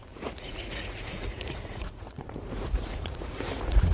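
Footsteps and rustling through dry reeds and grass at the water's edge, with scattered light clicks and knocks.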